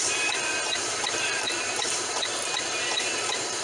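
Semi-truck turn-signal flasher clicking inside the cab, an even tick about three times a second.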